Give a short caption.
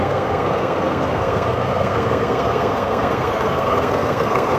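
Steady, unbroken drone of a diesel train engine idling.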